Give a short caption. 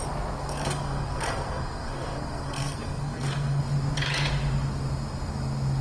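Irregular metal clicks and knocks from hand-tool work on a granite vanity's adjustable leg support as it is set for height.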